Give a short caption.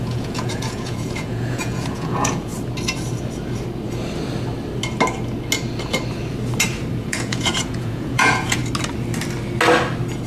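Small clicks and light metallic clinks of handling a woofer and pushing wire connectors onto its terminals with pliers.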